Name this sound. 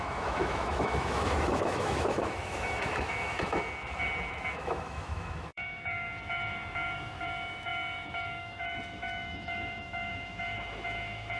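level crossing bell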